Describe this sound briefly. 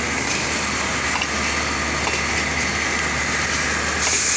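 Steady low diesel drone of the train's engine and power-van generator running while it stands at the platform.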